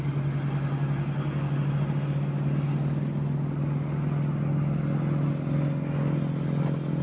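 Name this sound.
vehicle engine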